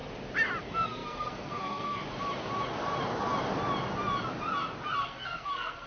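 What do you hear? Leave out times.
Gulls calling, several birds at once: rapid series of short cries and some longer calls that bend upward in pitch, over a steady wash of surf.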